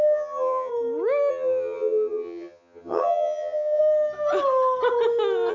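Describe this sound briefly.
Dog howling: two long howls that each slide slowly down in pitch.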